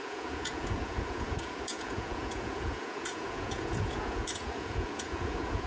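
About ten light, irregular metal clicks of tweezers catching on the lead wires and the hollow shaft of a ceiling fan motor as the wires are worked out through the shaft, over steady low background noise.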